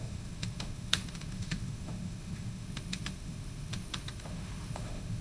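Typing on a computer keyboard: an irregular run of separate key clicks, over a low steady hum.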